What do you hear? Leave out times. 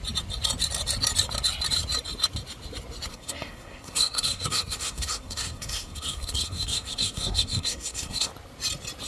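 A large knife blade scraping a cow's tail against the rocks in fast, rasping strokes, in three spells with short pauses.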